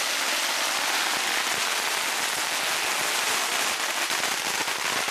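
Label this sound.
firecrackers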